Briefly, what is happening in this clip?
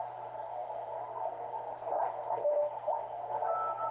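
Heathkit SB-301 shortwave receiver tuned slowly across the CW band. Hiss is squeezed into a narrow band around 700 Hz by its 400 Hz CW crystal filter, and Morse carrier tones slide down in pitch as the dial turns. A few short crackles break in.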